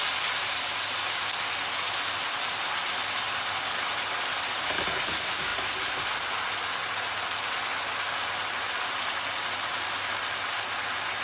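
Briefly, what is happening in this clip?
White wine hitting a hot frying pan of toasted arborio rice and boiling off, a loud steady sizzling hiss that eases off slowly as the wine reduces: the deglazing step of a risotto.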